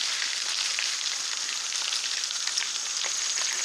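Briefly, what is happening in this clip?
Bicycle tyres rolling over a gravel trail strewn with dry leaves: a steady crackling hiss full of small clicks and crunches.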